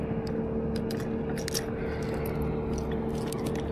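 Fishing pliers working a deeply set treble hook out of a bass's mouth: faint crunching and small scattered clicks of metal on hook and lure, with one sharp click near the end.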